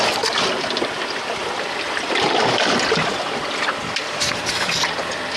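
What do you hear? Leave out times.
Storm waves washing and sloshing against the hull of an ocean rowing boat, heard from inside its closed cabin: a few rushing surges.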